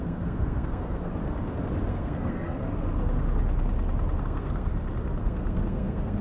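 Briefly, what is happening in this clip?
Steady rush of wind and road noise on a camera carried along on a moving bicycle, with city traffic around it.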